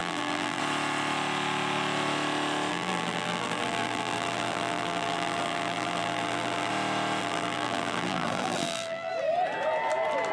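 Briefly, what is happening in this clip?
1995 Cadillac V8 revving up and held at high revs through a tyre-smoking burnout, its spinning rear tyres adding a hiss.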